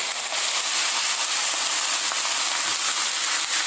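Raw chicken pieces sizzling and crackling in hot oil with garlic, ginger and cumin, just dropped into the pan: a steady hiss with scattered sharp pops.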